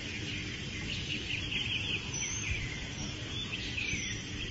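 Outdoor ambience: small birds chirping repeatedly in short falling notes over a low steady rumble of background noise.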